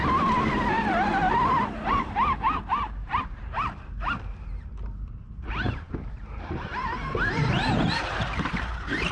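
Traxxas RC monster truck's brushless electric motor whining under throttle as the truck spins its tyres in snow. The whine wavers, then pulses in short throttle blips about two a second, drops away briefly, and climbs sharply near the end.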